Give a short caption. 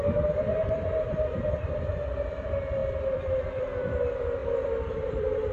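Outdoor tornado warning siren wailing.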